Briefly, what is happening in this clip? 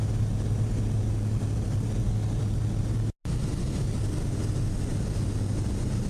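Steady drone of a small single-engine propeller plane heard from inside its cabin while it takes off and climbs.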